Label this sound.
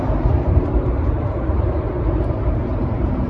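wind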